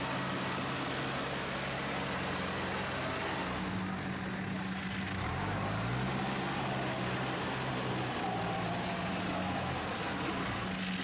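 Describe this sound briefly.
Engine of a tracked rice-hauling carrier running steadily as the loaded machine crawls through paddy mud.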